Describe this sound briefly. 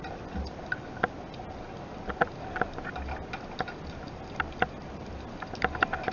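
Underwater sound of scattered, irregular sharp clicks and ticks over a faint steady hiss.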